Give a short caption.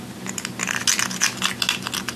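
Pressed eyeshadow being scraped out of its compact pan with a small metal blade.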